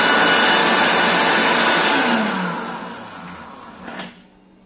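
Electric kitchen blender grinding chopped sausage with a little water at full speed, then switched off about two seconds in and spinning down with a falling whine. A short knock about four seconds in.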